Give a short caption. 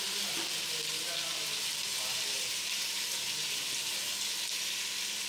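Chopped tomatoes sizzling in hot oil in an aluminium idli pot, a steady frying hiss, with a few light scrapes and taps of the metal spoon stirring them.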